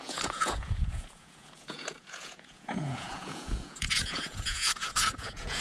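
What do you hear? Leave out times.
Footsteps crunching and scraping on a dry, rocky dirt trail, mixed with knocks and rubbing from handling the action camera.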